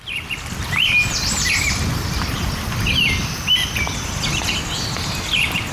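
Outdoor park ambience fading in: birds chirping in short repeated calls over a steady low rumble, with a few faint ticks.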